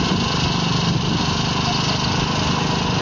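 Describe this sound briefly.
Engine of a heavy-haul truck rig running steadily with a constant low hum as it moves slowly with an oversize load.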